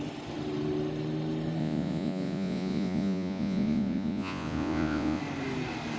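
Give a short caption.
Track cars' engines working through a corner, their pitch rising and falling as they brake and accelerate.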